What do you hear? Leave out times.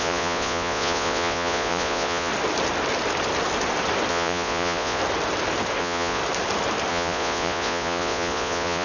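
Steady gentle rain falling, with faint scattered ticks.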